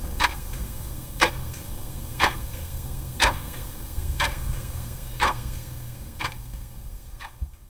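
Clock-like ticking, one sharp tick a second, eight in all, over a steady low drone. It starts suddenly and cuts off abruptly at the end.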